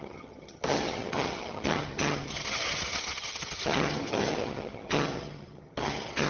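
Aerial fireworks bursting: about ten sharp bangs at uneven intervals of roughly half a second to a second, with crackling between them.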